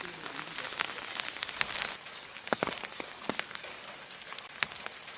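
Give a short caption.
Steady rain falling.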